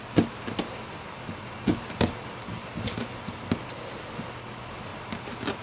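Soft, scattered knocks and taps of hands pressing and moving rolled Play-Doh strands on a tabletop, a few a second at most, over faint steady hiss.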